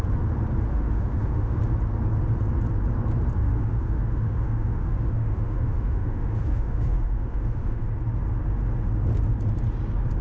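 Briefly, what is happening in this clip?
Steady low rumble of a car driving along a road: engine and tyre noise, unchanging throughout.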